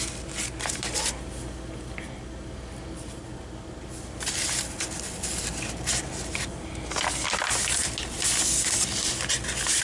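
Paper rustling as the pages, cards and tags of a handmade paper journal are handled and turned, in several scattered bursts, the busiest in the last few seconds.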